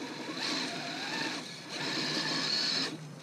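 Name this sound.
RC car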